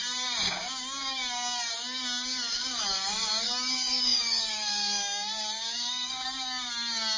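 Cutoff wheel cutting through a rusted steel truck wheel well. Its high whine sags in pitch each time the wheel bites into the metal and then recovers, with the deepest dips about half a second in and around two and a half seconds in.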